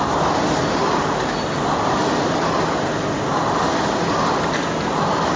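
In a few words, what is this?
rowing machine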